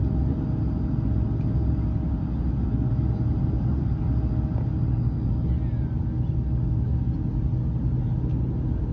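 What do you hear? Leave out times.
Dash 8-400 turboprop engines and propellers heard from inside the cabin while the airliner taxis.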